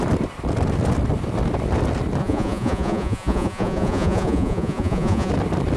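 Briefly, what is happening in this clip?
Wind buffeting the microphone held out of a fast-moving LHB passenger coach, over the steady rumble of the train running on the track.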